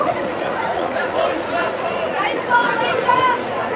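Several voices shouting and calling out at once from players and spectators at a soccer game, overlapping chatter, with louder shouts about three seconds in.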